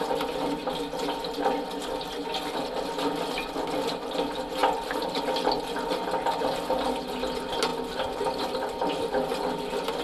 Mont-Saint-Guibert, Belgique - The gutter
It's raining since a long time. We are here at the town hall and the library. A gutter is making strange noises with the rain. This is recorded with two contact microphones sticked on each side of the gutter.
Mont-Saint-Guibert, Belgium